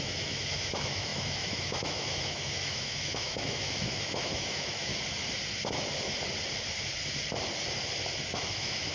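Distant firecrackers going off irregularly, about a dozen short, sharp pops spread unevenly over a steady hiss.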